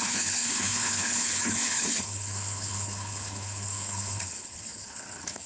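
Bench grinder running with a steady hum while a cast metal corner clamp is pressed against its spinning wheel for about two seconds, a harsh grinding hiss. The motor hum stops about four and a half seconds in, followed by a couple of light clicks.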